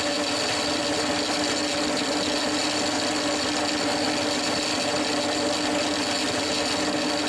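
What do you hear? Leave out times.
Drill press running steadily with a homemade one-sided tool-steel boring cutter cutting inside a VW Beetle 1200 crankcase's cylinder bore. It makes an unbroken cutting hiss over a constant motor hum and whine. The cut is enlarging the bore to fit 1600 barrels.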